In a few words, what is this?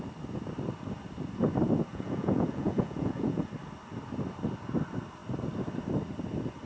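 car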